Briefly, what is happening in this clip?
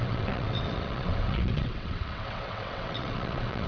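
An engine idling steadily, with scattered knocks and clatter.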